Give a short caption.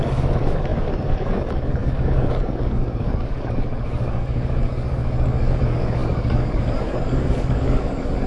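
Kawasaki Versys 650's parallel-twin engine running steadily, heard on board while riding along a dirt road.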